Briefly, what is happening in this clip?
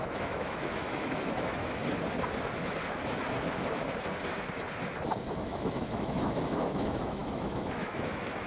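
Honda CB150R motorcycle running at road speed.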